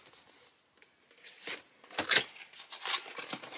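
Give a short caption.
Cardboard box being opened by hand.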